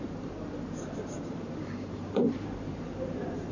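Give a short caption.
Stylus writing on an interactive whiteboard's screen: faint scratching and a few sharp taps as the pen meets the glass.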